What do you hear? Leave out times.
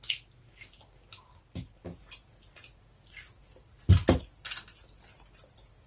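Close-up eating sounds: chewing and wet mouth smacks on grilled chicken and rice eaten by hand, with fingers tearing the chicken on aluminium foil. Irregular sharp smacks and clicks.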